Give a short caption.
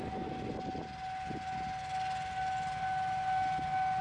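Diesel-electric locomotive engine running under load as it hauls a long passenger train out of the station toward the listener, with irregular knocks of wheels running over rail joints and points, and a steady high tone held throughout.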